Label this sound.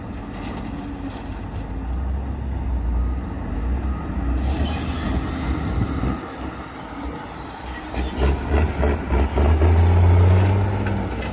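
diesel engine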